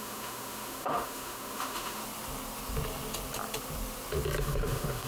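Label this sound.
body movement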